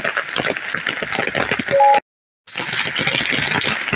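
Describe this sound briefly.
Steady storm rain pattering on an open umbrella, a dense crackling patter.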